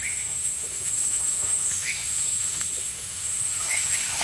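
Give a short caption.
Water splashing, sloshing and trickling as a man wades waist-deep in a muddy creek and hauls a woven bamboo fish trap up from the bank.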